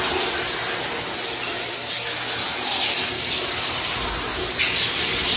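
Shower running behind a curtain: a steady hiss of spraying water in a tiled bathroom.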